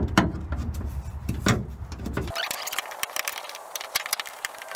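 Small pry bar working against plastic clips and metal on the underside of a car hood: a run of irregular clicks, taps and short scrapes. A low hum runs underneath and drops out about halfway through.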